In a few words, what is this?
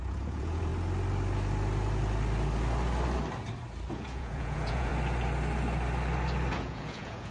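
backhoe loader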